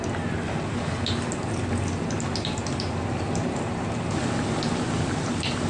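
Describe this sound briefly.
Hot oil sizzling around square vegetable samosas deep-frying in a pan, with scattered small crackles and pops.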